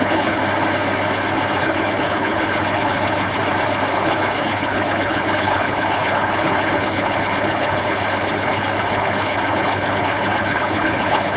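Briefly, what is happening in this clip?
Metal lathe running steadily with a low hum, its turning tool taking a power-fed cut along a bar of cast aluminium.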